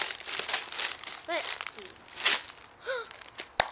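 Candy wrappers crinkling as hands rummage through a plastic candy bucket, with a few short hums from a girl and a sharp click near the end.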